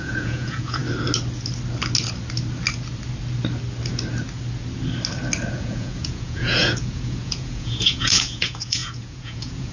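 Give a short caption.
Sparse small metallic clicks and light scrapes from a brass padlock core and a small tool being handled as the lock is taken apart.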